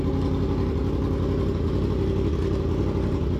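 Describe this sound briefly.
Several Yamaha sport motorcycles idling together, a steady, loud, low engine sound.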